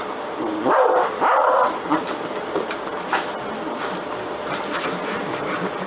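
Beagle barking twice in quick succession, each a short rising bark about half a second apart, about a second in.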